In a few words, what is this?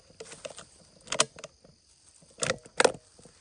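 gunshot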